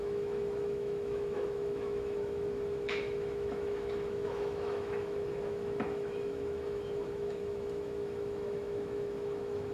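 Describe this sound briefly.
Spoon and fork clinking and scraping on a dinner plate now and then, about five sharp clinks.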